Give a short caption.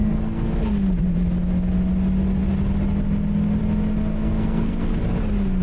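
Turbocharged Mazda MX-5's four-cylinder engine pulling hard through the gears, heard from inside the cabin.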